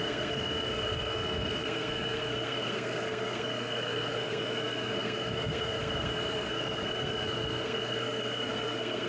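Steady night ambience of frogs and insects calling: a continuous high trill over a low steady chorus, with one click just after the start. It cuts off suddenly at the end.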